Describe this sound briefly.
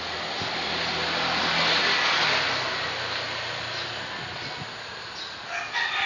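A rooster crowing.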